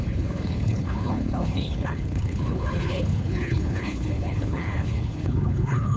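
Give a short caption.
Busy street ambience with a steady rumble of road traffic from passing cars and motorbikes, and scattered voices of people nearby.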